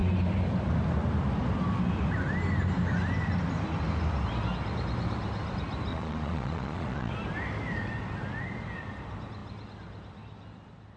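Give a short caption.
Birds calling, with a few sweeping, warbling calls and rows of quick ticking trills, over a steady low hum.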